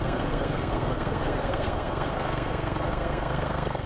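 Off-road motorcycle engine running steadily with an even, rapid firing pulse as the bike is ridden over rough stony ground.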